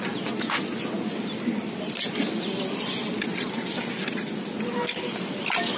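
A handful of short, sharp wet clicks and slaps, about five in all, as small fish are handled and picked out of a wet cast net on muddy ground. A steady high insect drone runs underneath.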